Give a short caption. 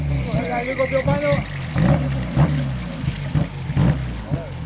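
Race-prepared classic VW Beetle hillclimb car braking into a hairpin: engine pitch falls again and again, broken by short sharp throttle blips on the downshifts.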